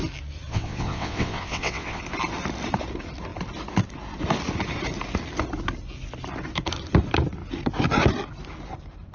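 Packing peanuts and plastic wrapping rustling and crackling as a parcel is dug out of a cardboard box, with a few sharp knocks, the loudest two near the end, before it goes quieter.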